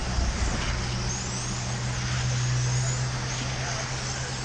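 Electric 1/10-scale RC touring cars racing, their brushless motors and gears whining in repeated rising and falling sweeps as they accelerate and pass. A steady low hum runs underneath.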